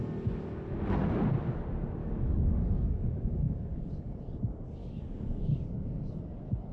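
A storm at night: a low rumble of thunder with wind noise. A whoosh swells about half a second in, and several dull low thumps sound through the rumble.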